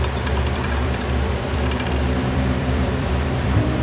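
A roulette ball clicking faintly as it bounces among the frets of a spinning wheel, with light clicks at the start and again about two seconds in, over a steady low hum.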